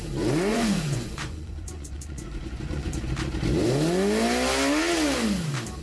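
Motorcycle engine idling and revved by the throttle: a short blip about half a second in, then a longer rev that rises and falls back to idle near the end. The engine is being revved to check the charging voltage after a stator replacement.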